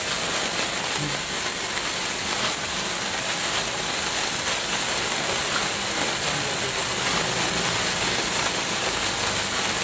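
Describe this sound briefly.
Several colour sparklers (red, green, gold and electric) burning together with a steady fizzing hiss and a few small crackles.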